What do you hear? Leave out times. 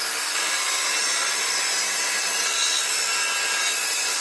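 Benchtop table saw running and ripping narrow wooden strips lengthwise against the fence, a steady whining cut with a constant blade tone.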